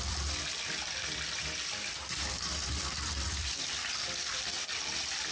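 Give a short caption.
Bathtub tap running steadily, a stream of water splashing into the tub as a hand is held under it to test the temperature.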